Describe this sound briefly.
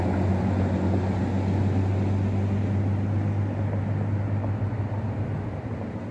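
A steady low mechanical hum, like an engine or large machine running, over a broad rushing noise, slowly growing fainter.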